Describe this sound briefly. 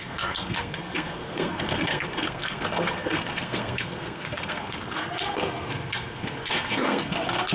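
Close-up eating sounds: wet chewing and lip smacks, with fingers mixing and scooping rice and curry on a steel plate. Many small irregular clicks.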